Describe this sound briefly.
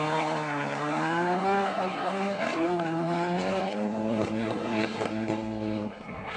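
Drift car sliding through corners with tyres squealing, its engine revving up and down in pitch as the throttle is worked.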